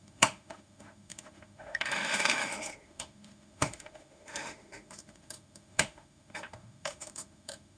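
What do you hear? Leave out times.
Geiger counter tubes being pressed into metal spring clips on a getinax circuit board by hand, making scattered sharp clicks and snaps, with two longer stretches of rattling and rubbing handling noise.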